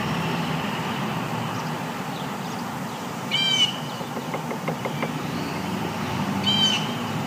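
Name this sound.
animal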